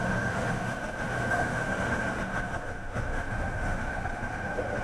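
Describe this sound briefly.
Fukuoka City Subway Nanakuma Line train running through a tunnel, heard from inside the car: a steady low rumble of running noise.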